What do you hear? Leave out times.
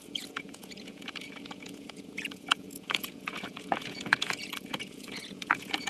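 Scattered light crackles and rustles of people moving about in dry leaves and brush and handling gear, over a faint steady hum.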